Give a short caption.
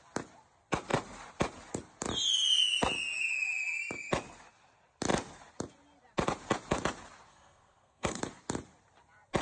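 Fireworks going off: a run of sharp bangs and crackles at irregular intervals.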